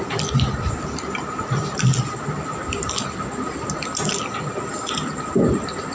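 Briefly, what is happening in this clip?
A kitten pawing and biting at something on a concrete floor: faint, irregular clicks and soft scuffs.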